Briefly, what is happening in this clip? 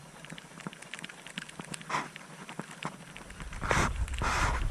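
Light, scattered clicks from a baitcasting reel and rod being handled.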